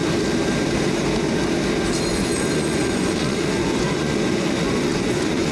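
Cabin noise of a Boeing 737-500 rolling along the runway after landing: a steady rumble of the landing gear on the pavement together with the CFM56 engines.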